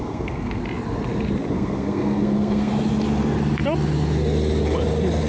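A steady low engine hum, setting in about one and a half seconds in, over a low rumble of wind on the microphone.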